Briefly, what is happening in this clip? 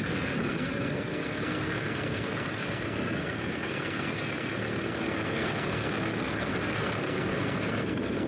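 Vintage International McCormick tractor engine running steadily while pulling a plough.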